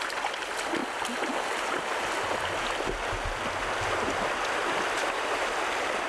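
Running water of a shallow, rocky river: a steady rushing with small gurgles and splashes.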